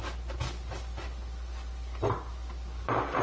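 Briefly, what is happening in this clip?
Potato being slid back and forth over a mandoline slicer's blade.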